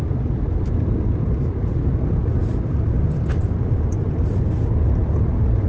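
Nissan car on the move, heard from inside the cabin: a steady low rumble of road and engine noise.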